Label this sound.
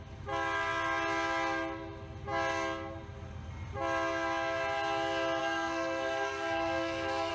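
train horn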